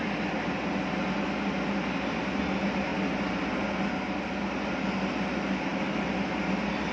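Silent-type diesel generator in a soundproof canopy running steadily through a five-minute test run: an even mechanical hum with a strong low tone.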